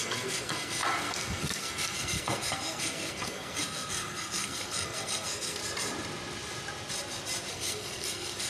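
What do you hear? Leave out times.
Workshop clatter: a stream of light metal taps and knocks.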